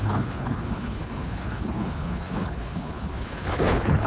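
Designed storm ambience: a steady, low wind rumble, broken by one loud sudden hit near the end.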